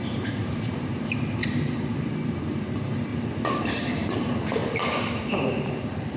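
Badminton rally: four sharp racket-on-shuttlecock hits about three and a half to five and a half seconds in, with short shoe squeaks on the court floor earlier, over a steady low rumble.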